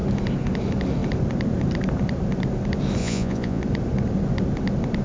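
Studio room tone: a low steady hum and hiss with faint, rapid regular ticking several times a second, and one brief soft hiss about three seconds in.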